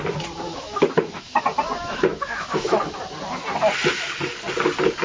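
A flock of native chickens clucking and calling in short, busy notes as they crowd in to feed. About three and a half seconds in there is a brief hiss of feed being poured into the feeder.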